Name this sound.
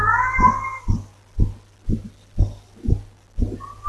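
animal call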